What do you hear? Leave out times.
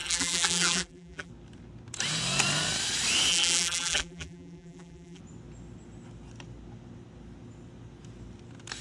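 Power drill running in four separate bursts, the first starting softly and building, the last short, its pitch gliding up and down as a twist bit bores holes through a plastic milk crate.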